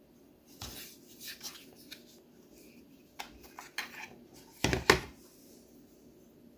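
Fixed-blade knife handled in its molded plastic sheath: scattered clicks and rubbing of plastic, then a loud double snap about four and a half seconds in as the knife is drawn free of the sheath's retention.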